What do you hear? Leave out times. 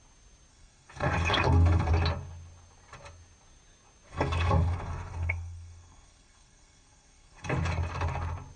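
North Island robin bathing in a shallow metal water trough.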